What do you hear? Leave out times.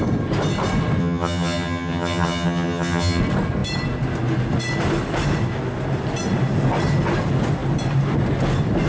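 1911 Huntington Standard streetcar No. 665 running along the track, heard from the operator's platform: wheels clicking and clacking over the rails over a continuous rumble and rattle of the car.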